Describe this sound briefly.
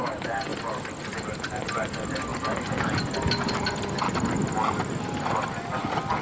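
A horse's hoofbeats on the arena footing as it moves through a dressage test, with people's voices in the background.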